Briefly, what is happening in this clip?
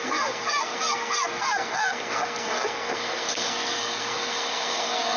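Soft coated wheaten terrier puppies whimpering.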